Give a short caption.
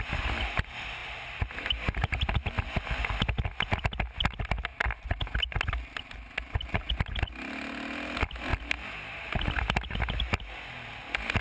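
Dirt bike engine running at changing speeds while riding a motocross track, heard through heavy wind buffeting on a helmet-camera microphone that comes and goes unevenly.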